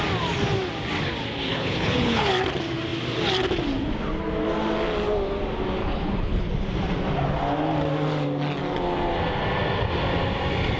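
Several GT3 race cars driving past at speed one after another, their engine notes overlapping and falling in pitch as each one goes by.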